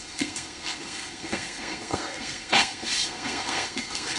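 One short, sharp click or knock a little past the middle, against quiet room tone.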